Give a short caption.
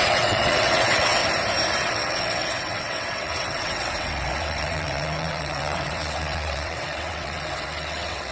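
Pratt & Whitney PT6 turboprop engine of a Quest Kodiak spooling up during start.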